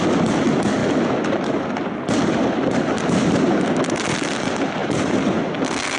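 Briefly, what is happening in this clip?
Many fireworks going off at once.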